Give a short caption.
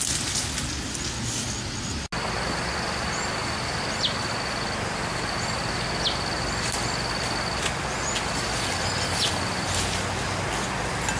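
Woodland ambience: insects trilling in long, high, steady stretches.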